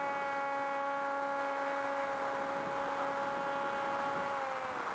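Electric motor and propeller of a small RC flying wing, a steady whine that fades slowly as the plane flies away; the pitch drops a little near the end.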